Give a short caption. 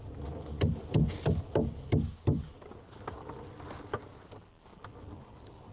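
Hand-hauling of a gill net aboard a small fishing boat.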